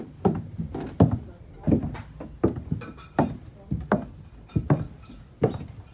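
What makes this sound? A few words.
footsteps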